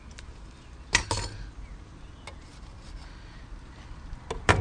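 Two sharp clinks of a metal utensil striking a slate serving board, about a second in and again near the end.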